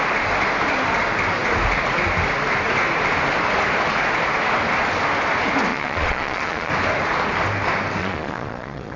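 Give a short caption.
Concert audience applauding steadily.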